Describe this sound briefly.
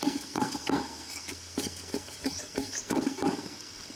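Knife blade chopping and splitting bamboo: sharp wooden knocks in quick runs.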